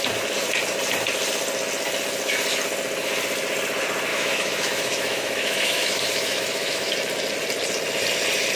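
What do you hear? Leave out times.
A battered eggplant slice (beguni) deep-frying in hot refined vegetable oil in a steel kadai, with a steady sizzle.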